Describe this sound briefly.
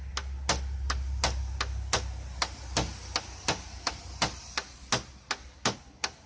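A hand tool's tip scratching a car's painted panel in a scratch test.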